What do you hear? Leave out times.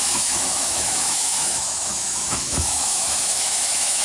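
Carpet-cleaning extraction stair tool on its hose, spraying and sucking as it is drawn across stair carpet: a steady, loud rushing hiss. A few knocks come as the tool bumps the treads.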